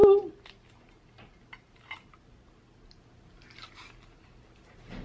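A woman hums a short, wavering "mmm" of enjoyment, about a second long, at the start. Faint crunching and wet clicks of eating fried chicken wings dipped in sauce follow.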